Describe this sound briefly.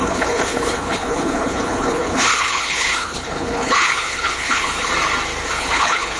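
Engine-driven forage chopper running steadily while it chops hard sugarcane stalks into half-centimetre pieces. The blades give irregular sharp cracks and crunches over the steady hum of the engine.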